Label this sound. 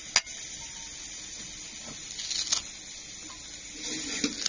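knife cutting herbs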